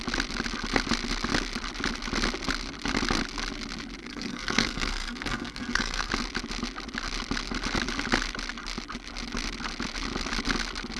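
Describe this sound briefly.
A vehicle travelling over a rough track: a steady rumble with continual small rattles and knocks from the ground and the camera mount.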